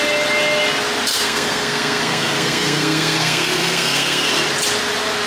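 Street noise with a small engine running steadily, a little louder about halfway through, and two short clicks.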